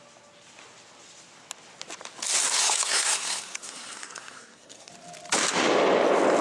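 Rustling and handling noise about two and a half seconds in, then a single loud gunshot about five and a half seconds in, its report rolling on through the woods for over a second.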